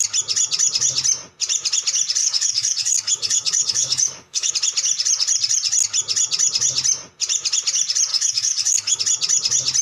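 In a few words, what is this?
sunbird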